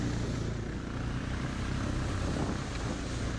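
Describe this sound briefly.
Suzuki KingQuad 700 ATV's single-cylinder engine running under way, its note rising and falling as the throttle opens and eases off.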